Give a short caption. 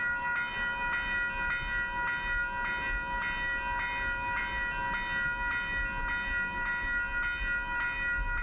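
Railroad grade-crossing warning bells ringing continuously with an even, rapid pulse, as the crossing signals are activated for an approaching train.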